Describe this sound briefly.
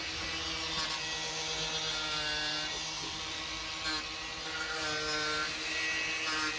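Cordless angle grinder running, its disc grinding the teeth of a Stihl chainsaw chain one after another to sharpen them.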